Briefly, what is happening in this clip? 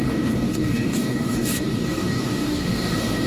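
Airliner cabin noise: the steady rumble of the jet in flight during descent, which gives way abruptly to the lower, steady hum of the cabin on the ground, with scattered clicks and knocks from passengers moving about and getting off.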